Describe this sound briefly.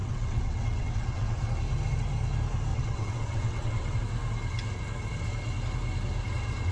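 The 350 small-block V8 of a 1969 Camaro SS runs steadily at idle.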